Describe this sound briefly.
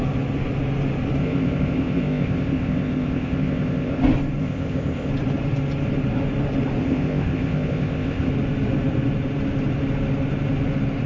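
New Holland tractor's diesel engine running steadily while the tractor pushes a front snowplow blade through snow.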